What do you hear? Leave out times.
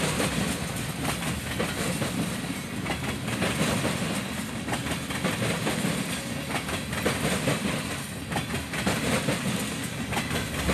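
Railroad tank cars of a freight oil train rolling past, their steel wheels clacking and rattling over the rails in a continuous run of clicks.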